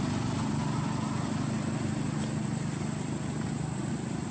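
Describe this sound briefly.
Low engine hum of a distant motor vehicle, fading away steadily, over a thin, steady, high-pitched insect drone.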